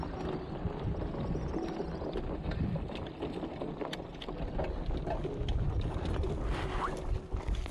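Bicycle ridden over rough, grassy off-road ground: a steady low rumble with scattered clicks and rattles from the bike.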